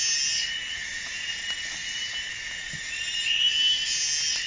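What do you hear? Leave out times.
Forest insect chorus.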